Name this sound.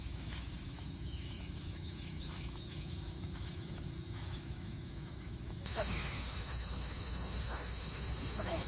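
insects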